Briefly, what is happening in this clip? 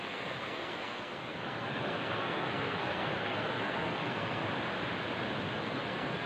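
A rocky mountain stream rushing over stones in a steady, even roar of water.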